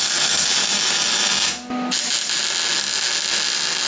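Wire-feed welder's arc running in two welding runs, with a short break just before two seconds in; each run starts with a brief steady hum.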